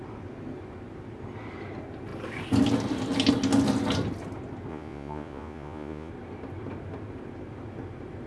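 Water from a tap running briefly into a stainless steel sink, for about a second and a half, to wet a sharpening stone.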